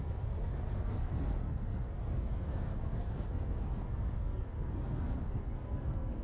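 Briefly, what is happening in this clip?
A car driving at steady speed: a continuous low road and tyre rumble with wind noise.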